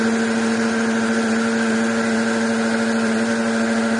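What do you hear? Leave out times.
Vitamix blender grinding dry kamut grain into flour, with a steady hiss of grain under the motor. The motor is started low and turned up in steps.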